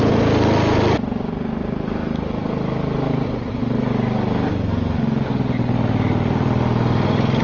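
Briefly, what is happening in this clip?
Small engine of a 1952 Guiller scooter running while ridden, its pitch rising and falling with the throttle, heard across several cut-together shots.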